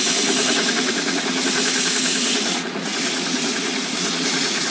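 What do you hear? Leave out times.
Shop Fox M1018 metal lathe running, its motor and gearing giving a steady hum of several tones.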